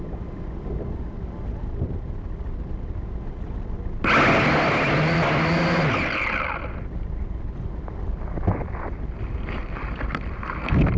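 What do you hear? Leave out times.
Small camera quadcopter down in long grass: a steady low rumble.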